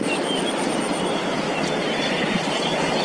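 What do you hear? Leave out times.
Steady outdoor background noise with a few faint, short high squeaks scattered through it.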